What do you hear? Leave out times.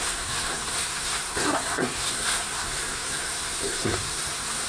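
Grated carrot, green beans and onion sizzling faintly in oil in a non-stick kadhai on a high-medium flame, cooking off their moisture, while a silicone spatula stirs them with a few soft scrapes.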